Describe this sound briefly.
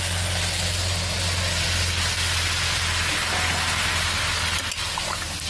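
Hot water going into a pan of raw jackfruit and potatoes cooking in masala, the curry hissing and bubbling steadily.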